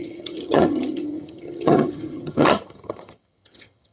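A Beyblade spinning top whirring steadily in a plastic stadium, with three sharp knocks; it all stops about three seconds in.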